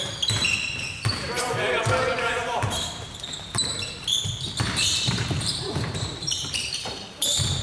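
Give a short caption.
Basketball game in a large gym: a ball bouncing on the hardwood floor again and again, with players' indistinct voices calling out, echoing in the hall.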